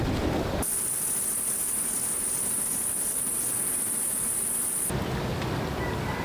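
A steady, very high-pitched chorus of insects shrilling, starting about half a second in and cutting off abruptly about four seconds later. A single sharp click comes just before it.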